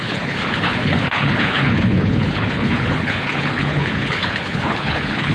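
Hailstones and heavy rain pelting the ground in a hailstorm: a dense, steady hiss of falling water with many sharp ticks of individual stones striking, over a low rumble.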